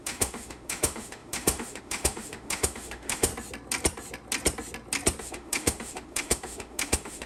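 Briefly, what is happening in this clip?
2 1/2 HP Worthington throttle-governed flywheel engine running steadily under its own power.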